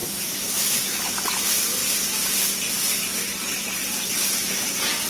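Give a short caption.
Fizzy soda being poured from a plastic bottle into a tall glass, with a few light knocks of bottle and glass. Under it, a steady loud rushing hiss like running water and a faint steady hum fill the background.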